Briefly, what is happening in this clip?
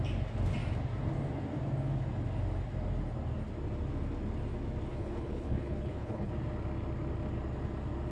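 New Flyer XD40 Xcelsior diesel city bus running steadily.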